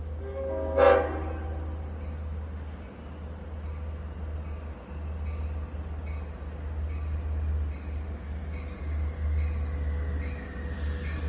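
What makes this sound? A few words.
diesel locomotive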